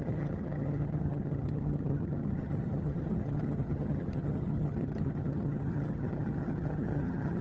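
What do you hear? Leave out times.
Car engine running hard under load, with steady road and wind noise.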